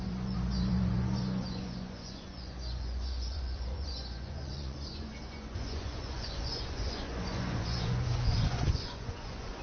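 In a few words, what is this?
bird wings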